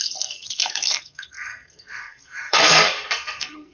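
Water poured from a vessel into a kadhai of thick kadhi, splashing at the very start, then a few soft splashes and one short loud noise about three seconds in.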